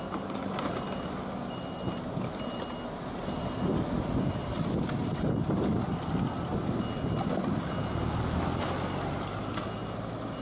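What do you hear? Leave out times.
Diesel engines of a debris-sorting excavator and dump trucks running, with reversing alarms beeping in a steady on-off rhythm.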